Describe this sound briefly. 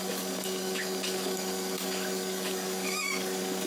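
A steady low electrical hum.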